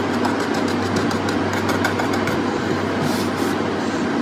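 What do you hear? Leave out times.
Steady background hum, with faint light scratches and ticks of a thin paintbrush working paint onto a mask.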